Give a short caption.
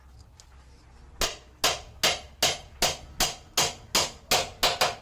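Hammer driving nails into a wooden stool.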